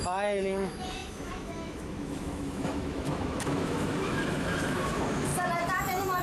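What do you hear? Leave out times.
A diesel railcar heard from inside the carriage near its open doors, with a steady low running noise throughout.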